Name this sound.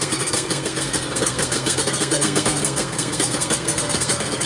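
motorcycle engine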